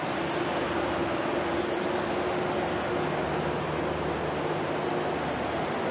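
Steady rushing hum of a Renfe Trenhotel passenger train at the platform, with a held mid-pitched tone that fades out about five and a half seconds in and a lower hum that comes in about halfway through.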